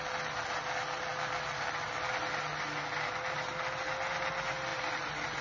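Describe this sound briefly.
Electric angle grinder running with an abrasive disc pressed against a rusty steel scissor blade, grinding off rust.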